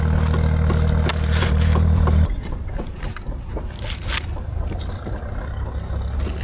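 A motor's steady low drone stops abruptly about two and a half seconds in. After it come scattered scraping sounds and a few sharp knocks.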